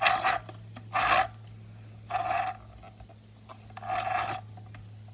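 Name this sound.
scraping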